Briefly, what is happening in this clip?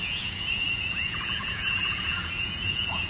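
Night ambience of crickets trilling steadily.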